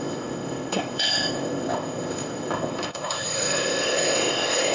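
Electric hand mixer beating butter and custard into a buttercream in a glass bowl. The motor is quieter at first, a spoon clinks once sharply against the glass about a second in, and the mixer whirs back up just past halfway.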